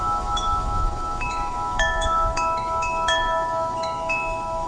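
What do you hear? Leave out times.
Wind chimes ringing throughout: many light, scattered struck notes high up, over several long ringing lower tones, with a low wind rumble underneath.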